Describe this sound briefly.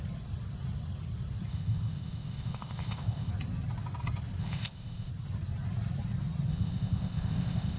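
A constant high-pitched insect drone at one steady pitch.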